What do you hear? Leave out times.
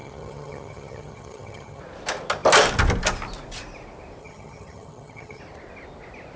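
Knocking on a wooden front door in three rounds.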